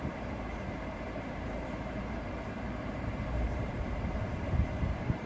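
GMC Terrain's 1.5-litre turbocharged four-cylinder engine idling, a steady low rumble heard inside the cabin, with a couple of light knocks near the end.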